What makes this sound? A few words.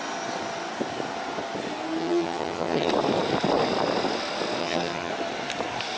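subway train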